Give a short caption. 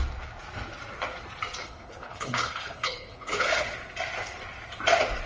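Scattered short noises of people eating and drinking fast: mouth, gulping and cup-handling sounds at irregular intervals.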